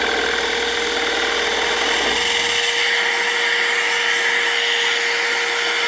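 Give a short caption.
Electric scroll saw running steadily, its blade cutting a block of wood.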